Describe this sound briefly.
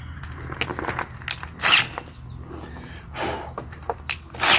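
Cordless drill run in short bursts, four or five brief spurts with pauses between, as the bit drills out a stripped engine-mount bolt hole in a Kohler Courage engine block to take a Heli-coil thread insert.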